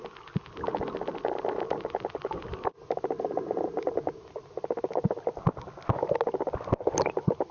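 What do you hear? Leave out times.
Muffled underwater sound picked up by a submerged camera.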